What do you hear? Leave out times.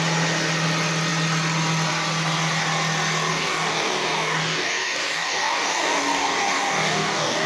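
Electric jigsaw cutting through a wooden board: a steady motor drone under the dense rasp of the reciprocating blade.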